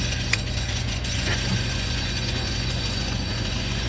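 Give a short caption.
Wiring connectors being pushed back onto an engine-mounted ECU, a few faint clicks. Under them, a steady background noise with a low hum.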